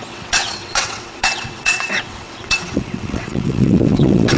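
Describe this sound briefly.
Baseball bat and white plastic pipe clacking against each other in a mock sword fight.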